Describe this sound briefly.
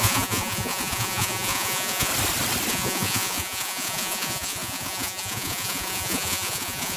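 Heavy tropical downpour with strong wind: a steady, loud hiss of rain pouring onto the pavement, road and parked cars.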